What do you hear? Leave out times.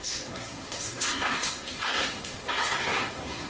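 Soft, irregular clicks and rustles of an African grey parrot picking seeds off a hardwood floor.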